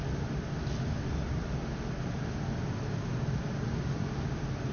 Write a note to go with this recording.
spa hotel, some traffic...and forest